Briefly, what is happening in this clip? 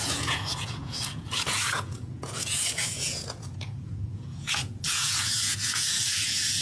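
Hand rubbing over paper.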